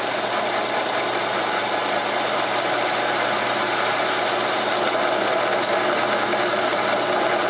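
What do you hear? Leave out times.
Acer 1760 geared-head engine lathe running with its tool cutting hard Stellite (mid to high 50s Rockwell C).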